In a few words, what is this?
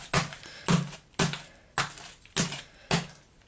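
slime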